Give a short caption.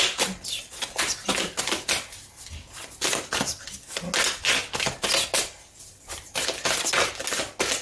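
A deck of tarot cards being shuffled by hand.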